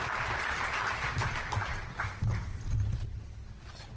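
Audience applause, dense clapping that dies away about three seconds in, with a low thump about halfway through.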